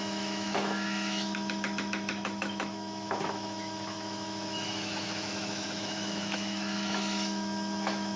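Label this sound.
handsaw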